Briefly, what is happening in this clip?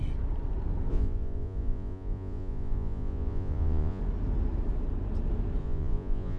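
Steady low rumble of road and engine noise inside a moving car's cabin.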